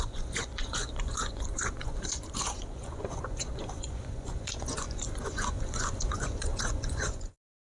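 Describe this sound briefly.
Close-up eating sounds: a person biting and chewing mouthfuls of rice, fried chicken and raw vegetables, with many small crunches and wet clicks of the mouth.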